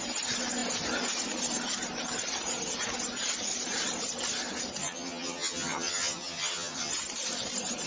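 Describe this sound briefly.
Steady engine drone of a police helicopter overhead, with a constant low hum and hiss. The handler's footsteps through dry leaf litter tick faintly underneath.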